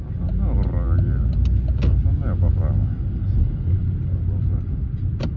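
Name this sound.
car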